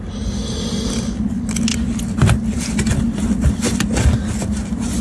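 Scattered sharp clicks and knocks of hands working a part loose among plastic and metal parts in a van's engine bay, over a steady low hum.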